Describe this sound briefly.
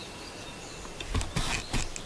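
A cat batting and nosing a small plush toy bird across a foam floor mat.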